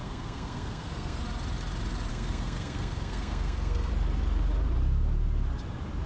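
Street traffic noise. A motor vehicle's low rumble swells, is loudest about four and a half to five and a half seconds in, and then falls away as it passes close by.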